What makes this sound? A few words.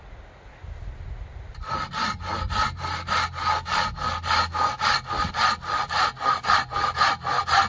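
hand saw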